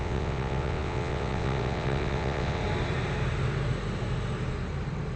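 Indian Railways WAG-9 electric locomotive running past close by, with a steady rumble of wheels and running gear on the rails that swells slightly midway.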